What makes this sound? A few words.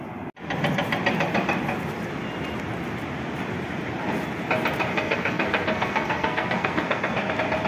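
engine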